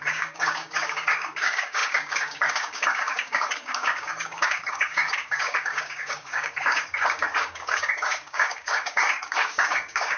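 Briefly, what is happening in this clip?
A crowd applauding steadily, many hands clapping without a common beat.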